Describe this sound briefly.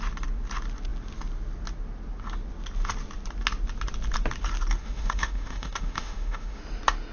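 Hands unpacking a smoke alarm's packaging: scattered small clicks and taps of plastic and cardboard.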